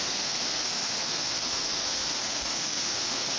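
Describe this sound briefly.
Shallow stream of inflow water rushing over rocks and snagged branches in small rapids, a steady hiss of white water.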